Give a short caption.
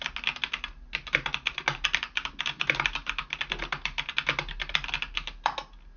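Fast continuous typing on a mechanical keyboard with lubed Zealios V2 62g tactile switches, in an aluminium KBDfans Tofu 60% case with an aluminium plate and GMK keycaps. It is a dense run of keystroke clacks, broken by a few brief pauses.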